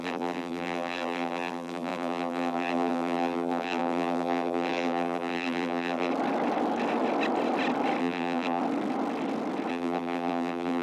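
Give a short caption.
Steady rushing airflow noise around a Cularis model glider gliding in with its electric motor off.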